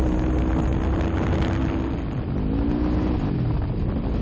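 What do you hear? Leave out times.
Polaris RZR side-by-side engine running hard at high revs. Its pitch climbs and drops again and again as the throttle is worked on and off. Wind and dirt buffet the onboard microphone.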